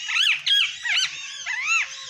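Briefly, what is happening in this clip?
Indian ringneck parakeets chattering and squawking.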